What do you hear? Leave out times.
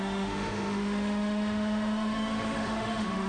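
Hyundai i30 N TCR race car's turbocharged 2.0-litre four-cylinder engine at racing speed, heard loud from inside the cockpit. Its note climbs slowly under throttle and drops briefly at gear changes and braking a few times.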